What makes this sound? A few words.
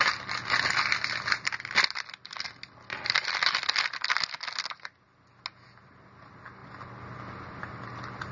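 crinkling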